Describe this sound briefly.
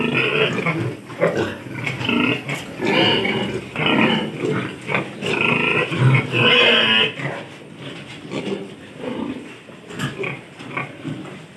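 A pen of piglets calling.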